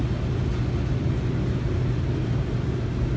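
Steady low mechanical hum of ventilation machinery, even throughout with no breaks.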